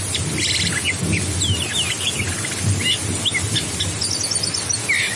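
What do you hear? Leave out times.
Oriental magpie-robin singing, a continuous run of varied short whistles and chirps, over a steady hiss of rain.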